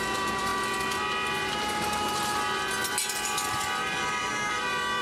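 Several car horns held down at once, a continuous blare of overlapping steady tones at different pitches, one of them dropping out about four seconds in. It is impatient honking at a toll lane held up by a slow payment.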